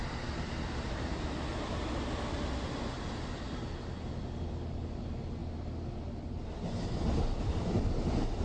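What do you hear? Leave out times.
Electric commuter train pulling away.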